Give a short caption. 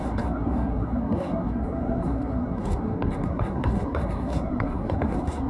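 Hard plastic nib of an Apple Pencil-style stylus writing on a tablet's glass screen.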